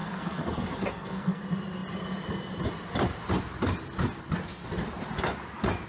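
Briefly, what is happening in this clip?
Siemens Combino tram crossing the railway at a tram square, its wheels clacking over the gaps where the tram rails cut through the railway rails. It runs with a steady hum.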